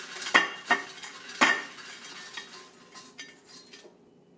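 Air-fried french fries tumbling out of the fryer basket onto a plate, with sharp clatters of the basket and fries against the plate about half a second, one second and one and a half seconds in, then lighter rattling that stops near the end.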